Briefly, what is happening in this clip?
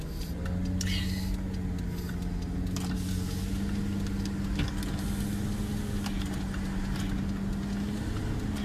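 Engine and road noise of a VW Winnebago Rialta motorhome heard from inside the cab while driving.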